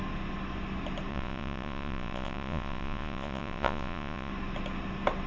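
Steady background hum with a few faint clicks scattered through it, and two sharper clicks about three and a half seconds in and again a second and a half later.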